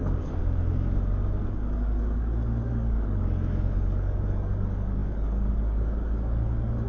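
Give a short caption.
Scania OmniCity double-decker bus heard from inside the passenger saloon while under way: a steady low engine drone whose pitch steps up and down several times.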